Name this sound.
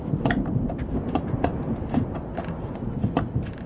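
knocks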